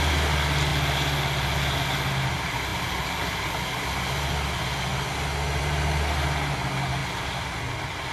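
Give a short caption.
Challenger II ultralight's engine and propeller running steadily.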